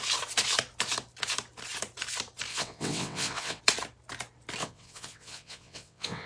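A deck of oracle cards being shuffled by hand, in quick runs of card-on-card flicks separated by short pauses.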